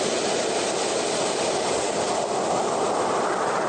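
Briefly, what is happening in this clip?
Ocean surf breaking on the shore: a steady rush of water and foam that swells and fades as each wave comes in.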